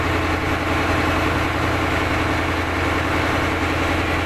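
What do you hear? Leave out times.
A fishing boat's inboard engine running steadily under way, towing a disabled purse seiner. It is a constant low drone heard from on deck, with an even hiss of wind and sea over it.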